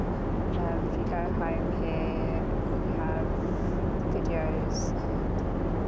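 Steady, loud cabin noise of a Boeing 787 Dreamliner airliner, a low rumble that holds even throughout, with faint voices heard over it now and then.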